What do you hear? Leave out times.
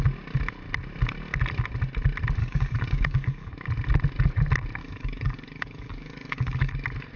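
Dirt bike engine revving unevenly as it rides over rough trail, with a few sharp knocks along the way.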